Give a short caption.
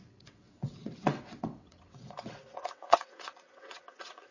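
Kitchen knife slicing raw chicken breast on a wooden cutting board: the blade taps the board in many quick, irregular strokes.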